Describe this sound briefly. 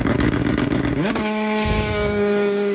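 Rally cars accelerating hard, their engines climbing in pitch through the gears.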